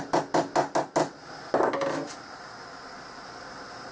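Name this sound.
hammer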